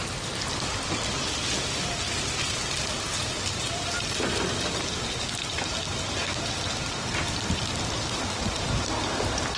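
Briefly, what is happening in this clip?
Marinated chicken pieces sizzling in peanut oil in a hot nonstick wok.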